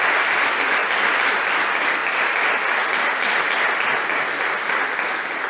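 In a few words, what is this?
audience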